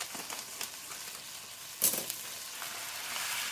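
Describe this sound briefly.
Hot oil sizzling in an enamelled pot as shredded chicken is fried.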